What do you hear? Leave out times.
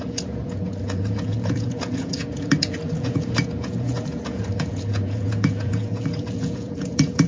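Wooden chopsticks and a wooden spoon mixing saucy stir-fried squid and somen noodles in a ceramic bowl.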